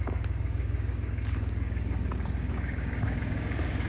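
An engine idling steadily, a low even throb.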